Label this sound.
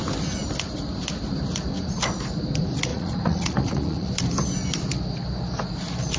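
wire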